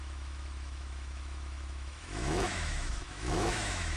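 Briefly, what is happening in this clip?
Porsche 911 Carrera 4S flat-six through a custom-made aftermarket muffler. It idles steadily.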